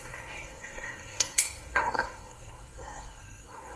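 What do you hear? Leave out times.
A few light clinks and knocks of kitchenware being handled around a wok.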